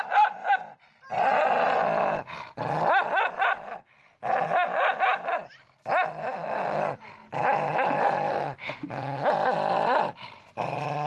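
A dog growling and snarling with barks in a string of about nine angry bouts, each a second or so long with short pauses between. It is an aggressive display at its own reflection in a mirror, which it takes for another dog.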